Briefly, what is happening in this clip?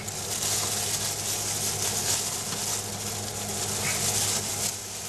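Clear plastic-bag gloves crinkling and rustling as hands press and work resin-wet fiberglass cloth into place, over a steady low hum.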